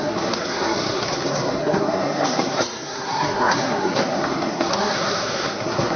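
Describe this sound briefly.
Automatic pulp egg carton labeling machine running: a steady mechanical hum with frequent clicks and clacks from its feeding and labeling mechanisms.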